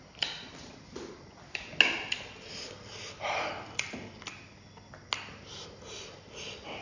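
Close-miked mouth sounds of someone eating very spicy noodles: scattered wet lip smacks and clicks, with a few short sniffs and breaths as the heat makes him sniffle.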